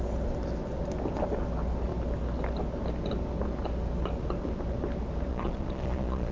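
Close-miked chewing of a mouthful of pancake, with many small mouth clicks throughout.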